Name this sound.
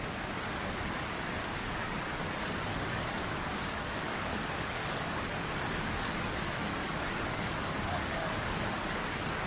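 rain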